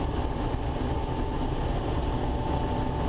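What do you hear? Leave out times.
Combine harvester running steadily while harvesting corn: an even engine and machinery drone with a held high whine over a low rumble.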